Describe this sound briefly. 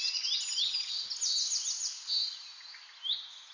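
Songbirds chirping and trilling in a continuous chorus of short, rapid, high notes.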